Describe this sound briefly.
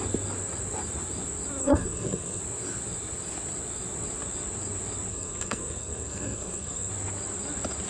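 Honeybees buzzing around an open hive, under a steady high-pitched insect trill.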